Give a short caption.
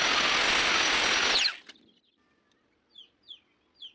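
Grinding wheel spun by the lathe, sharpening the tip of a small steel endmill.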